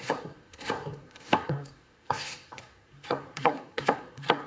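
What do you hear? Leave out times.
Chef's knife cutting carrots into thin strips on a wooden cutting board.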